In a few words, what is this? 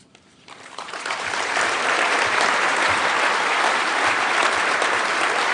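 applause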